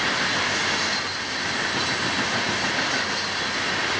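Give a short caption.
Freight train of loaded open-top hopper cars rolling past at a steady speed, with a continuous noise of steel wheels on the rails.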